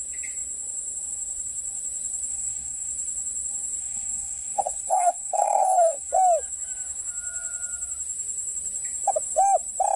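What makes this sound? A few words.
dove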